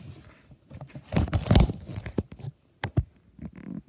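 Handling noise: rustles and light knocks as the phone camera is moved about, with one loud sharp knock a little under two seconds in.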